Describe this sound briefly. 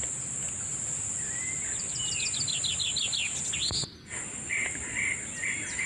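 Tropical forest ambience: a steady high-pitched insect drone under scattered bird chirps and calls.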